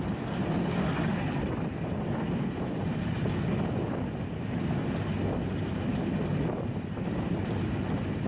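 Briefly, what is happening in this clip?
Passenger train running at speed, heard from an open coach window: a steady rumble of wheels on the track, with clickety-clack over the rail joints.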